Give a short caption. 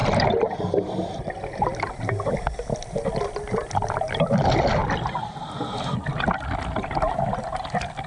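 Scuba divers' exhaled bubbles gurgling and rumbling underwater, heard muffled through the camera's waterproof housing.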